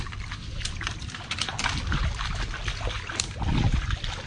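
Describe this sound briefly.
Footsteps wading through shallow water and soft mud, with irregular sloshing and splashing and scattered sharp clicks.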